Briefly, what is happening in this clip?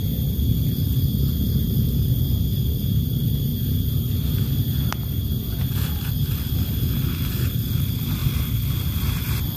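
Forest ambience: a steady high-pitched insect drone over a low rumbling background, with a few faint crackles of steps in dry bamboo leaf litter.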